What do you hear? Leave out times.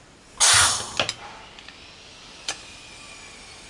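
Bench-mounted dimpling press stamping dimples into the rivet holes of thin aluminium aircraft parts.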